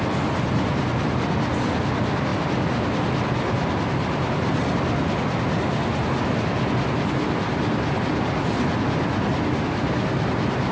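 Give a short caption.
Sugar grasshopper conveyor running, its vibrating tray, driven by a wooden connecting rod, shaking sugar along with a steady, continuous mechanical rattle.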